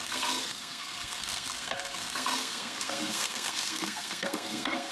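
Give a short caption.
Hot oil sizzling in a large metal pot over a wood fire, with a metal ladle repeatedly clinking and scraping against the pot through the first two-thirds. The sizzle settles to a steady hiss.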